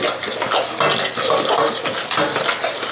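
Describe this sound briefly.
English Bulldog eating from a stainless steel bowl: its muzzle knocks and pushes the metal bowl in irregular clatters and clinks.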